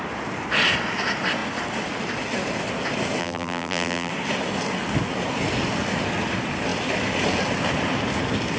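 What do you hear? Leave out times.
Fire hoses spraying water streams onto a smouldering garbage pile: a steady rushing hiss, with a low steady hum underneath.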